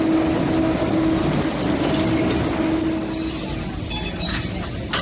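Siemens-Adtranz metro train standing at the platform with a steady hum. Near the end come a run of short high beeps and a sharp click.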